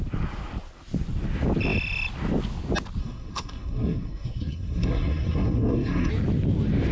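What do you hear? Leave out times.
Wind buffeting the microphone.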